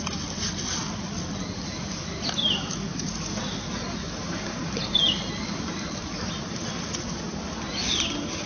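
A bird calling with short, high, falling chirps, three times about two and a half seconds apart, over steady outdoor background noise.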